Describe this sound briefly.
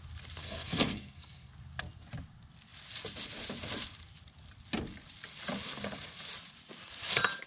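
Plastic bag rustling in several swells, with knocks and clicks as plastic quart bottles of transmission fluid are taken out and set down on the engine.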